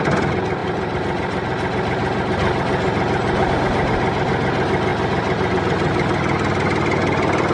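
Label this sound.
tractor engine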